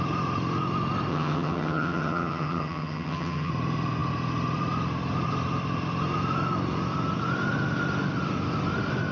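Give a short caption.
Engine of a 2012 Triumph T100 865, an air-cooled parallel twin, running steadily.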